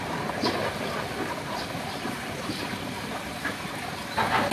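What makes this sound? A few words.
hill myna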